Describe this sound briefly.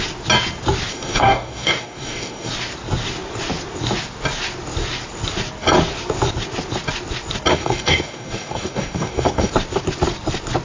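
Hands squeezing and rubbing crumbly bath bomb mixture in white bowls, working food colouring in: a soft grainy rustle broken by irregular clicks and knocks of fingers against the bowl sides.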